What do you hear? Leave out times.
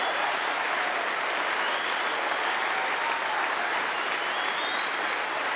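Audience applauding steadily.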